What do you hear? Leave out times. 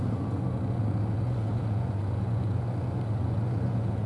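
Steady low drone of an engine running.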